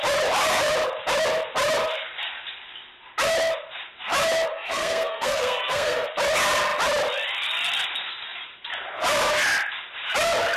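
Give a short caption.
Beagles play-barking, very loud and repeated, in long runs of quick barks broken by a few short lulls.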